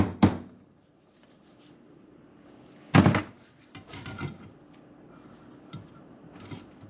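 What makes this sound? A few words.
hammer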